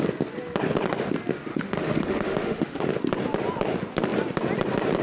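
Fireworks finale barrage: aerial shells bursting in rapid, sharp bangs, about three or four a second, over a continuous hiss and crackle.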